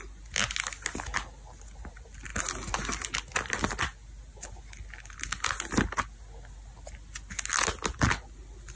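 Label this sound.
plastic binder pages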